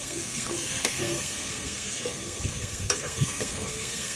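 Chopped onions sizzling as they fry in hot mustard oil in a steel kadai, with a metal spatula stirring and scraping against the pan. The spatula knocks on the pan a few times.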